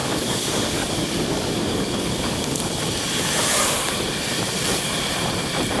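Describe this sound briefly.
Steady wind buffeting the microphone of a bike-mounted camera, over road and traffic noise on a wet street, with a few brief swells as the ride goes on.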